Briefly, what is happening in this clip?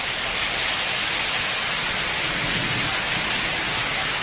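Heavy rain pouring down, a dense steady hiss.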